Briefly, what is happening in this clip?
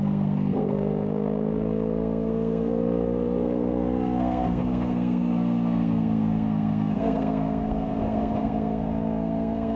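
Sport motorcycle engine running hard on a race track, heard from a camera mounted on the bike: its pitch sinks and climbs slowly through the corners, with a few sudden jumps in pitch at gear changes, over a steady low wind rumble.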